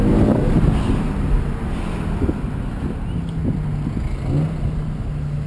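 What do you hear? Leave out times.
BMW M6's naturally aspirated V10 engine heard from inside the cabin while driving.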